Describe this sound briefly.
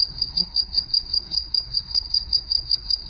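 A cricket chirping steadily in an even, rapid run of identical high-pitched pulses.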